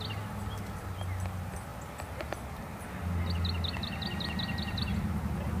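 A songbird sings a quick run of evenly repeated high notes twice, at the start and again about halfway through, over a steady low rumble, with a few soft hoofbeats from a horse moving in a sand round pen.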